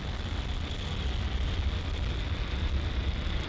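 Rocket engine exhaust at launch: a loud, steady rumble, heavy in the deep bass, with a crackling hiss above it.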